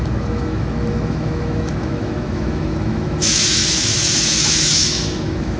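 A sudden burst of loud hissing, like air being released, starts abruptly about three and a half seconds in and trails off under two seconds later. A steady low hum runs underneath, and a few light clicks come just after the start.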